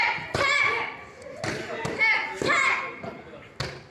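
Taekwondo kicks slapping against handheld kick pads, about five sharp strikes roughly a second apart. Each strike is followed closely by loud young voices shouting.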